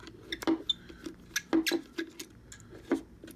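Light clicks and taps of a plastic LED grill light handle being handled on a wooden table, with three sharper knocks about a second apart among them.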